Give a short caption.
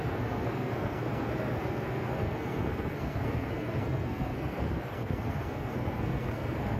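Steady, loud drone of running engine-room machinery, with a low hum underneath.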